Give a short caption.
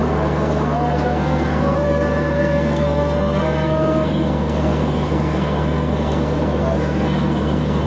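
Steady low diesel hum from a standing train, with the babble and calls of a large crowd over it.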